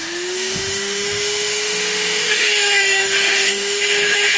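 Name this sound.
power tool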